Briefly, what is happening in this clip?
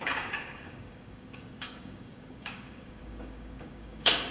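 Steel rigging hardware of d&b line array loudspeakers clicking as the boxes' front links are handled and set into place: a few light metallic clicks.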